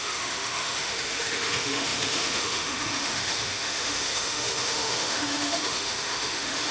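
Small electric motor of a Lima 0-6-0 model locomotive running slowly on its track, a steady hum with its wheels running on the rails.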